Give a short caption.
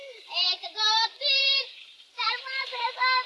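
A child's high-pitched voice in a run of short, pitched phrases.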